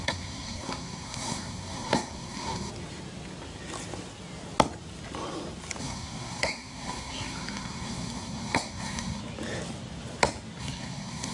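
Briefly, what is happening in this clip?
Blunt axe chopping into a plum tree stump.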